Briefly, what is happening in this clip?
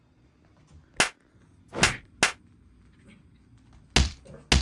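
A run of sharp slap-like smacks, about eight in three bunches, some with a heavy low thud under them.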